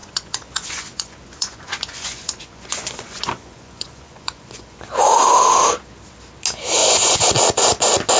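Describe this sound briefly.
Phone being handled: a scatter of light taps and clicks.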